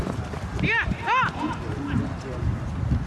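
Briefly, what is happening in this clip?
Soccer players' feet thudding irregularly on artificial turf during play.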